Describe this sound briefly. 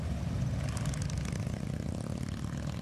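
A procession of large touring motorcycles riding past one after another, their engines making a continuous low rumble, with the pitch rising and falling as each group of bikes accelerates and goes by.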